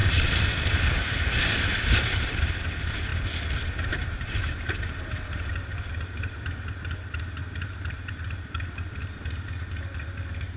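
Cruiser motorcycle engine running on the move, a steady low rumble with wind rush over it, growing gradually quieter.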